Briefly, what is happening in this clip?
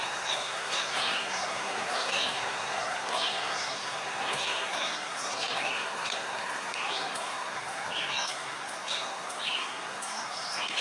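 Small songbirds chirping, short high calls repeated over and over on top of a steady background hiss.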